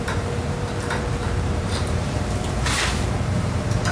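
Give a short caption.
Small scattered metallic clicks and ticks of hand work on a scooter's front axle hardware.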